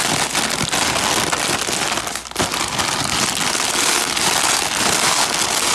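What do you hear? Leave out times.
A potato chip bag crinkling and crackling steadily as it is squeezed and crushed by hand, the chips inside crunching.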